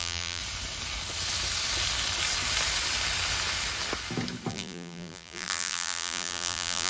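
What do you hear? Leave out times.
Bacon and hash browns frying in a cast-iron skillet.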